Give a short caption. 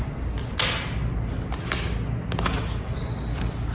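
A deck of oracle cards being shuffled by hand: a run of soft clicks and rustles.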